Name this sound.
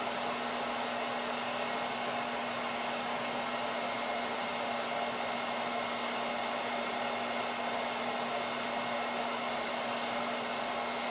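hair dryer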